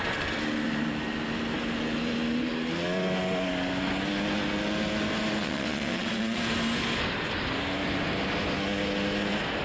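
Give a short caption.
Dirt bike engine running under way, its revs rising and falling as the throttle is rolled on and off through gear changes.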